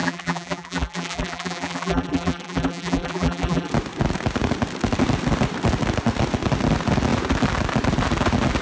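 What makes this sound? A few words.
firecracker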